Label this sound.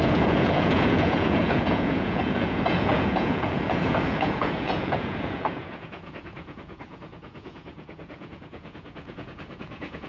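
steam locomotive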